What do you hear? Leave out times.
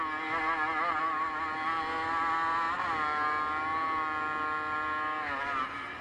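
Motocross dirt bike engine at racing revs, its pitch rising and falling quickly with throttle and gear changes.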